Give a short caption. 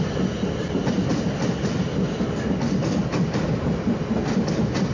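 South Western Railway Class 450 Desiro electric train running past at close range. Its wheels click sharply and irregularly over the rail joints and pointwork above a steady rolling rumble, with a faint high whine running underneath.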